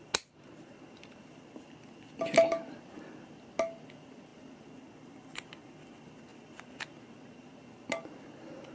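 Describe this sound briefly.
Steel parts of an SMK QB78DL air rifle clicking and clinking against each other as they are handled and fitted together. The sounds are scattered sharp clicks and taps, a few with a short metallic ring.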